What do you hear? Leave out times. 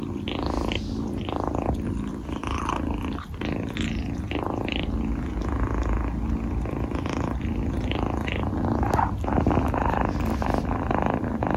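A kitten purring steadily, with frequent small wet clicks from licking and chewing a treat.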